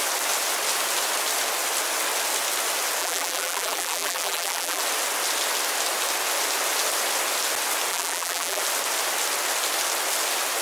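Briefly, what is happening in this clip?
Heavy rain falling steadily: a dense, even hiss of countless drops with fine patter, unchanging throughout.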